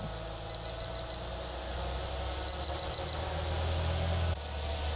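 Low-battery warning from the Mengtuo M9955 drone's controller: groups of about four short high beeps, repeating about every two seconds. Under it runs the steady whir of the drone hovering overhead.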